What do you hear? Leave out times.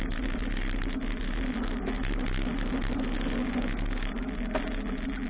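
Steady, loud rushing of wind and road noise on a bicycle-mounted camera's microphone while riding, with a low rumble and no breaks.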